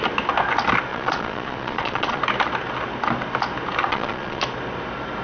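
Computer keyboard being typed on: quick irregular key clicks for about five seconds, then stopping.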